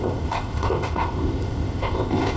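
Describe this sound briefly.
Irregular metallic clinks and knocks as tools and parts are handled at a metal lathe during setup.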